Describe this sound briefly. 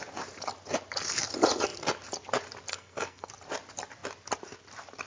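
A person chewing and biting mouthfuls of mutton curry, rice and meat eaten by hand, close to the microphone. There are irregular mouth smacks and occasional crunches of fried papad.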